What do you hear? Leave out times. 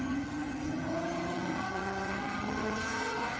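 Ferrari FF's naturally aspirated V12 on a dyno run, heard through a catless downpipe and mid X-pipe exhaust on a Stage 2 tune. The engine pulls at full throttle, its pitch climbing steadily.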